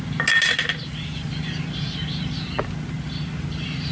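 A quick run of sharp clicks about half a second in as a plastic makeup container is handled and opened, then one faint click, over a steady low hum.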